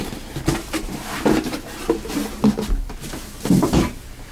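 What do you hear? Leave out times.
Sealed cardboard shipping case being opened by hand: packing tape cut and torn, cardboard flaps scraping and rustling, and irregular knocks as the boxes inside are lifted out.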